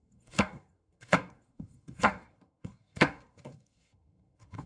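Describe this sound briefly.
Chef's knife chopping vegetables on a wooden cutting board.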